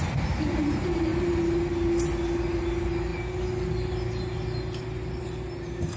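Level-crossing barrier mechanism running with a steady hum as the booms rise to reopen the crossing, starting about half a second in and stopping just before the end. A few light clicks come over a low rumble.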